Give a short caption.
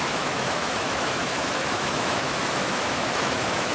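A small waterfall of a mountain stream running over rocks: a steady rushing of water, mostly hiss with little low rumble, unchanging throughout.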